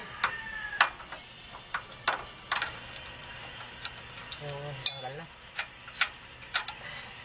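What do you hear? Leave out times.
A wrench working a 14 mm bolt loose from the air dryer's mounting bracket: irregular metallic clicks and taps.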